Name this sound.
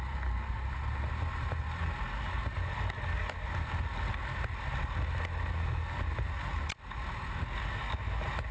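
ATV engine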